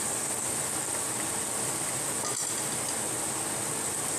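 Fish frying in oil and masala in a stainless steel pan, a steady gentle sizzle as the whole fish are laid in. A single light clink about two seconds in.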